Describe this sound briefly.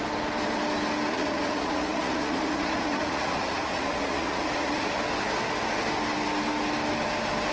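Rotary drum dryer of a straw pellet line running: a loud, steady machine whir with a constant hum tone, unchanging throughout.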